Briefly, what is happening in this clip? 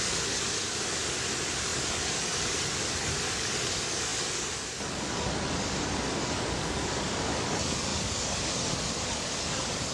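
River water rushing over low weirs: a steady, loud rush whose tone shifts abruptly several times.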